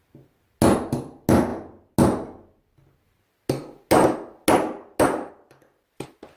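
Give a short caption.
Sharp metal knocks and taps as a rusty 1930s Lake & Elliot two-stage screw jack is worked apart on a wooden bench, some coming in quick runs of several strikes.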